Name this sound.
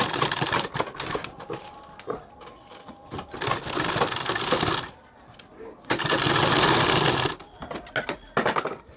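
sewing machine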